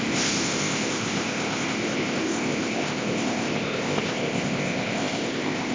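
Automatic car wash heard from inside the car: spinning cloth brushes scrubbing over the windows and body, a steady rushing noise.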